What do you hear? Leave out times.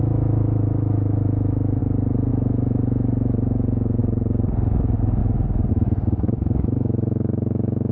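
1988 Honda NX650 Dominator's single-cylinder engine running under way, its pitch rising and easing slightly.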